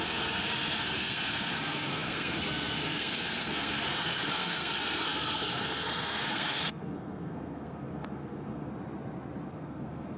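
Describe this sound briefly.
Airbus A330-941's Rolls-Royce Trent 7000 jet engines running loud and steady as the airliner rolls along the runway.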